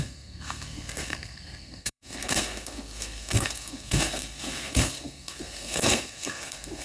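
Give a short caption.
Machete hacking through woody cassava stems: a series of sharp chops at irregular intervals, with the rustle of the leafy stalks being handled. A faint steady insect buzz sits behind.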